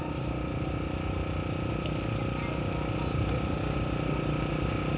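An engine running steadily, a low rumble with a faint constant whine on top.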